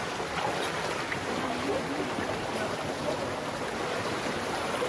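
Steady rush of flowing water from a shallow wadi stream.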